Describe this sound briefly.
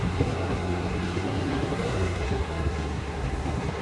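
Can-Am side-by-side's engine running while driving on a dirt road, over a steady rush of noise.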